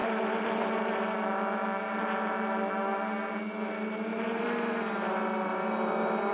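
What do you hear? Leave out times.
Quadcopter's electric motors and propellers whirring steadily, heard close up from a camera mounted on the frame.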